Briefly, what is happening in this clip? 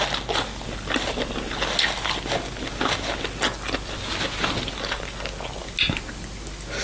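Close-miked eating of sauce-dipped crab and lobster meat.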